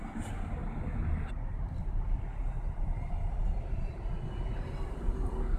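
Steady low rumble of an idling motor vehicle, heard from inside a parked van.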